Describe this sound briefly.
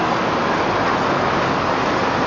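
City bus driving.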